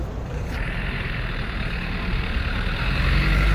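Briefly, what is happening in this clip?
City road traffic: vehicle engines running steadily.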